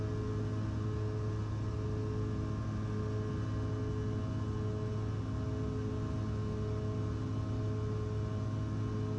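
Cabin noise of a CRJ-700 during the climb after takeoff: a steady engine drone from its two rear-mounted GE CF34 turbofans. It has a strong low hum and several steady whining tones above it, one of which comes and goes in a slow beat about once a second.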